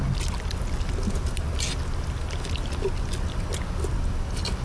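Metal utensil stirring thick gumbo in a cast-iron Dutch oven: wet sloshing with scattered small clicks and ticks of metal on the pot, over a low steady rumble.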